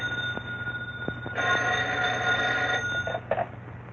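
Electromechanical telephone bell ringing twice: one ring ending just after the start and a second of nearly two seconds, then a brief clatter near the end.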